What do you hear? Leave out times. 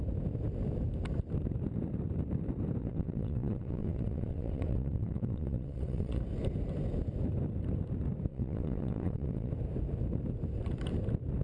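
Wind rushing over the microphone of a camera mounted on a hang glider in flight: a loud, steady, buffeting rumble, with a few faint ticks.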